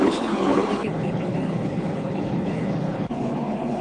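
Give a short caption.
Steady road and engine noise inside a taxi cabin moving at highway speed.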